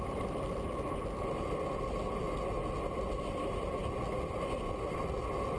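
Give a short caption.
Steady rush of wind and road noise on a GoPro action camera mounted on a road bicycle's handlebar while riding along asphalt.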